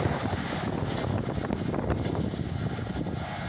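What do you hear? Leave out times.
Passenger train rushing past at speed close by, a loud rush of wheel and air noise.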